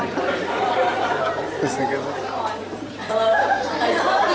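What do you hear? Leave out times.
Indistinct chatter of several young voices talking over one another.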